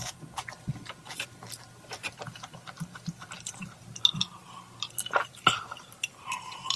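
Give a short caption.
Close-up eating sounds: wet chewing and mouth clicks as shrimp is eaten with chopsticks, repeated throughout.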